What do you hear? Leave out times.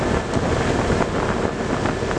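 River barge's diesel engine running under power, a steady hum, with its propeller wash churning the water as it pulls away from the quay. Wind buffets the microphone throughout.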